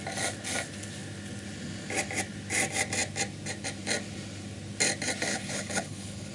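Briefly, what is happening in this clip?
Watercolour pencil sketching on the painted surface of a box: faint, quick scratching strokes in several short runs.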